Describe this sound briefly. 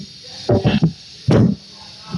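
Wooden boards knocking as they are set against the saw's fence.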